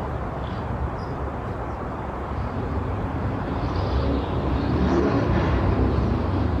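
A vehicle passing by outdoors: a low engine rumble that swells about two and a half seconds in, is loudest in the middle, and eases slightly near the end.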